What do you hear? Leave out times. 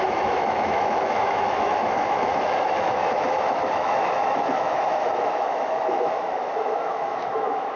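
Keiyo Line stainless commuter electric train running past on elevated track, its motor whine climbing slowly in pitch as it speeds up, over the rolling noise of wheels on the rails.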